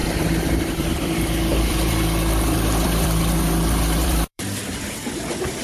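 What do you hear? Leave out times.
Boat's outboard motor running steadily under way, a low, even drone.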